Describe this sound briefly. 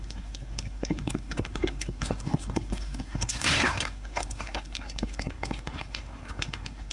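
Lamb suckling from a feeding bottle: a fast, irregular run of wet sucking clicks and smacks at the rubber teat.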